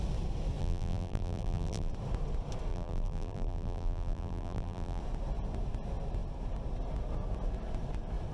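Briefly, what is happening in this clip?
Steady, loud rush of wind and road noise from a Tesla Model 3 Performance driven hard around a race track, with no engine note from its electric drive.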